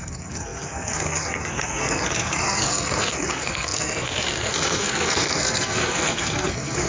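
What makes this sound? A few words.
leaf litter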